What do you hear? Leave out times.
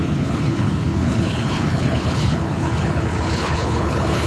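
Double-stack container freight train rolling past with a steady rumble of cars on the rails.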